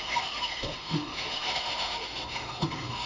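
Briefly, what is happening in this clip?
Wire whisk stirring flour-thickened broth in a stainless steel pot.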